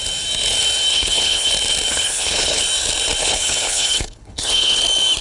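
Cordless drill with a spade bit boring into a tree trunk's rotten wood. The motor runs steadily with a constant whine for about four seconds, stops briefly, then runs again for about a second.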